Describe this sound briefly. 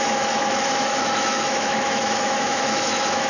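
Metal lathe running at speed with a steady two-tone whine, while a flat hand file is worked against the spinning workpiece.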